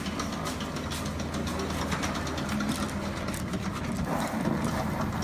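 A push lawn mower being wheeled over concrete and dirt, its wheels and frame rattling and clicking steadily, over a constant low engine hum.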